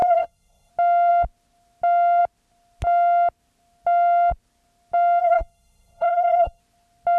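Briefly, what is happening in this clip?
Videotape leader tones.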